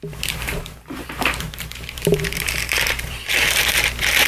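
Clear plastic bag crinkling as a snapback hat sealed inside it is handled, louder about three and a half seconds in.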